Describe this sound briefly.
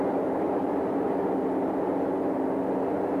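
A steady low hum with a rushing noise.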